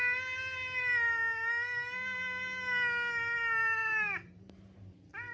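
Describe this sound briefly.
Domestic cat yowling.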